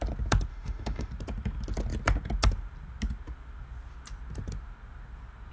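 Typing on a computer keyboard: a quick, irregular run of key clicks, a short sentence typed out, stopping about four and a half seconds in.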